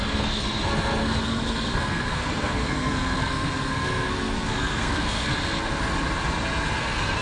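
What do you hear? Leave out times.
Honda CBR400RR's inline-four engine running at road speed, heard under heavy wind and road noise on the microphone.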